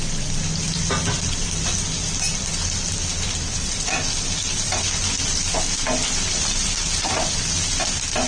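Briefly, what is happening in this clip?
Chopped onion frying in hot oil in a pan.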